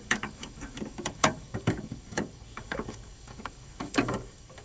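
A run of irregular light clicks and taps from hands handling the antenna cable and small plastic lever connectors.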